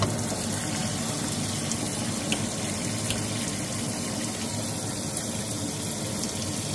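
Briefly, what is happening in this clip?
Water from a kitchen faucet running steadily into a black stainless steel workstation sink.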